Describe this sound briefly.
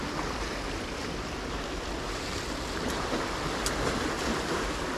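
Small sea waves washing and breaking over the boulders of a rock jetty, a steady hiss of surf.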